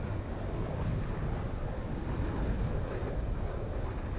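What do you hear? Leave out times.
Wind buffeting the microphone in a steady low rumble, mixed with the distant jet-engine noise of a Boeing 737-800 on final approach, flaring just before touchdown.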